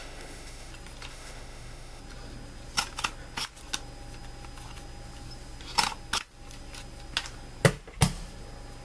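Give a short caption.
Scattered light clicks, taps and rustles of hands handling small objects on a wooden tabletop, coming in short clusters, over a faint steady hum.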